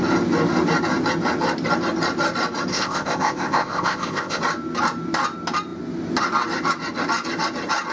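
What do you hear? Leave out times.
Hand file rasping over a forged steel hook clamped in a leg vise, in repeated back-and-forth strokes, over a steady low rush.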